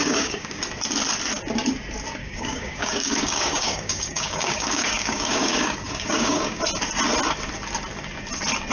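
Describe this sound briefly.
Loose potting soil mixed with coco peat pattering as it is poured from a plastic bag into a glass enclosure and worked in by hand, with the bag crinkling. Faint and uneven.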